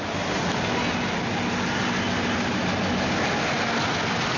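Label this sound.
train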